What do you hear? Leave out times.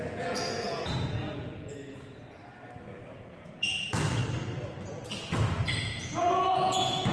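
A volleyball being hit in a large, echoing gym.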